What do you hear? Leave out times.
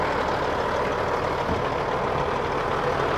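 Steady drone of an idling engine, unchanging throughout, with a faint steady whine underneath.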